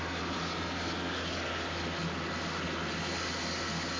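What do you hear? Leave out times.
John Deere 4500 compact tractor's diesel engine running steadily while cutting grass, a constant drone with a low hum under a broad rushing noise.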